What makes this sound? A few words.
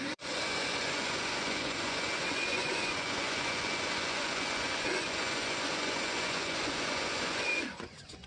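vacuum cleaner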